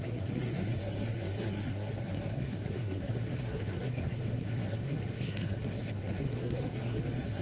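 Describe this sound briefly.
Jet airliner's engines at takeoff thrust, heard inside the cabin: a loud, steady roar with a thin steady whine above it, through the takeoff roll and lift-off.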